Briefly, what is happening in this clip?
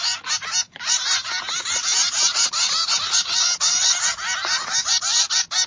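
A small flock of zebra finches calling all at once, a dense chatter of many short, quick calls overlapping without a break.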